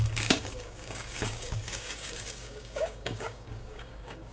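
Trading-card packs and cards being handled: wrappers crinkling and cards rustling in scattered clicks, with a thump at the start.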